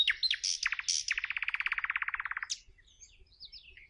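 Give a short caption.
Nightingale singing: a run of varied phrases of rapid clicking trills, clear whistled notes and harsh buzzing rattles, with short pauses between phrases.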